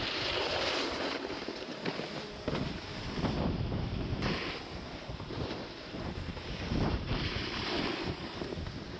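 Snowboard edges scraping and carving across packed snow at speed, in repeated hissing surges, with wind rushing over the microphone.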